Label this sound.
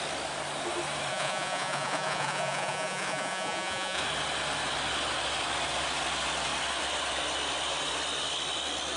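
truck engine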